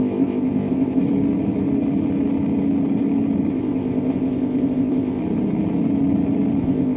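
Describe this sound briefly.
Electric guitar heavily processed through chained effects pedals, producing a dense, steady, engine-like drone: a thick rumbling texture under one strong held low note.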